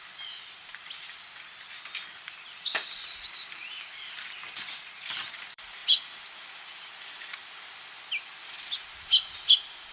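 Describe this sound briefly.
Small birds chirping.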